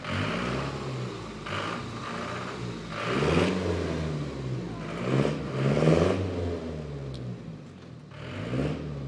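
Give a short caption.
Tow truck engine revved in a series of blips.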